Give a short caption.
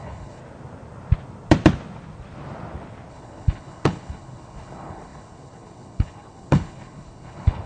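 Aerial firework shells bursting one after another.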